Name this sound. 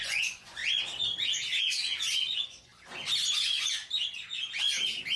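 bird flock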